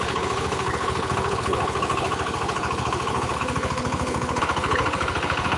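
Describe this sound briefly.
VST Shakti 130-DI power tiller's single-cylinder diesel engine running with a steady rhythmic pulse.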